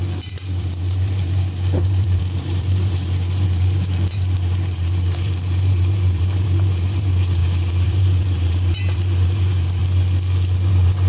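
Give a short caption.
Marinated chicken pieces sizzling steadily in a wok, frying in their own fat and marinade without added oil, over a constant low hum.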